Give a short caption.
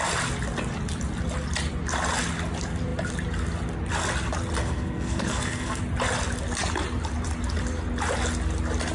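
Pool water sloshing and splashing as a person squats down into it and rises again.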